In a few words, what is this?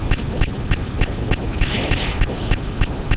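clicks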